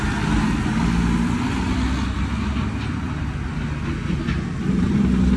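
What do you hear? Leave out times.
Road traffic: cars and heavy trucks driving past close by, their engines running.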